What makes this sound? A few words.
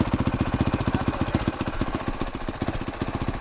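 dirt bike engine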